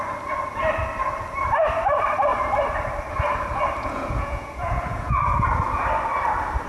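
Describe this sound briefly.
Several black and tan coonhounds baying together in a long, overlapping chorus, the pack in full cry running a coyote.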